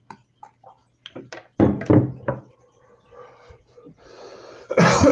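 A man coughing and blowing out smoke after a bong hit: three sharp coughs about two seconds in, a soft breathy exhale, then a loud, rough cough-exhale near the end.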